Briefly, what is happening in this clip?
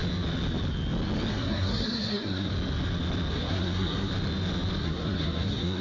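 Quadcopter's four 2212 1000 kV brushless motors spinning unbalanced propellers, heard from the camera on its frame: a loud, steady high whine that rises and falls in pitch over a low drone.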